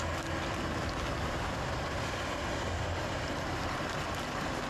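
Yellowtail snapper frying in a small pan of oil, a steady sizzle, with wind rumbling on the microphone.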